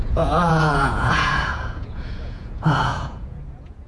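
A man crying in anguish: a long wavering wail about half a second in, a breathy sob after it, and a short gasping sob near the end.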